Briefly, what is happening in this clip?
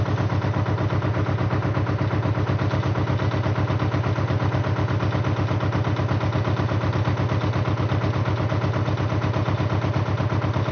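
Canal narrowboat's engine running at a steady speed, heard on board: an even, rapid chugging with a strong low hum.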